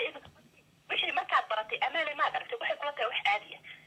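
A voice talking over a telephone line, thin and tinny, starting about a second in after a brief pause.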